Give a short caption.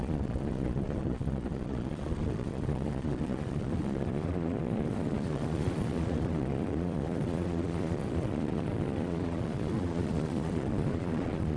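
Wind buffeting the microphone over small waves washing onto a sandy beach, a steady noise heavy in the low end.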